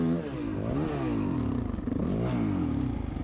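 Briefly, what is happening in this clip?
2006 Yamaha WR450F's single-cylinder four-stroke engine running, revved in repeated short throttle bursts, about a dozen rises and falls in pitch, with steady low running in between.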